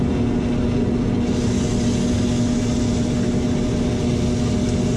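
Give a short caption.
Craftsman wood lathe running steadily, spinning a wooden handle blank while it is worked by hand, with a hiss from the wood being shaped or sanded.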